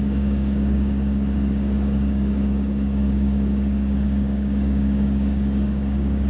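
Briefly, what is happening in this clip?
Steady drone of a single-engine light airplane's piston engine and propeller in flight: one strong steady hum over a deep rumble, with airflow hiss above, unchanging throughout.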